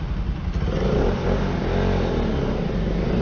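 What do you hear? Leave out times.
Motorcycle engine running as the bike rides slowly through an enclosed parking garage, its note rising and falling several times with the throttle.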